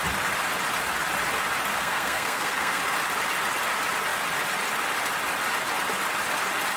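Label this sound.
rain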